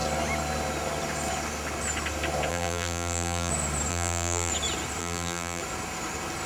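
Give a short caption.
Outdoor ambience of wild birds chirping and trilling, high-pitched and scattered.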